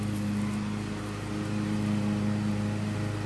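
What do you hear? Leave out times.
An engine idling: a steady low hum with no change in pitch.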